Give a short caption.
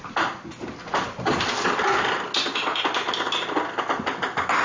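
Ping pong balls bouncing on a hardwood floor: sharp clicks at irregular intervals.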